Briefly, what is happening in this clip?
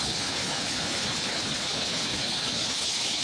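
Sea surf breaking on a rock breakwater and washing up the shore.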